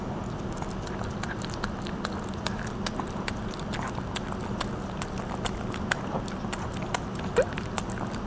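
Two small dogs, a Pomeranian and a Bichon Frise, chewing pieces of dog pizza held out by hand: noisy, irregular wet smacks and crunchy clicks of jaws and lips, with one louder snap about seven and a half seconds in.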